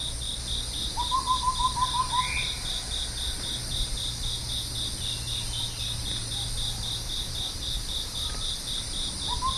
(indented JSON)
{
  "title": "中路坑, 埔里鎮桃米里 - Bird calls",
  "date": "2015-06-14 06:58:00",
  "description": "Early morning, Bird calls, Croak sounds, Dog chirping",
  "latitude": "23.95",
  "longitude": "120.92",
  "altitude": "525",
  "timezone": "Asia/Taipei"
}